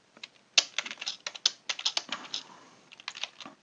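Typing on a computer keyboard: an irregular run of quick keystrokes that starts about a second in.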